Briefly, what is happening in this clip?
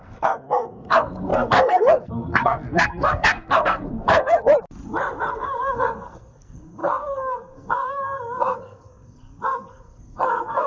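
A dog barking over and over: a fast run of short, sharp barks.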